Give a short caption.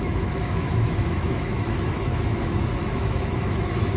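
Queensland Rail SMU 260 electric multiple-unit train running at speed, heard from inside the carriage: a steady low rumble of wheels on track with humming tones over it, and a few short clicks along the way.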